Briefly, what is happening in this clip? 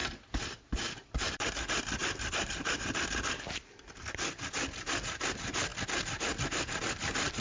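A zucchini being grated by hand on a stainless steel box grater over a plastic cutting board.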